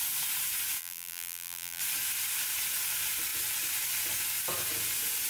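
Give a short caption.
Sausage, bacon and onion sizzling in a frying pan while a wooden spatula stirs them.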